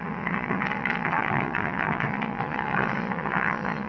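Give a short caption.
Sumitomo SH130 crawler excavator's diesel engine running as it moves.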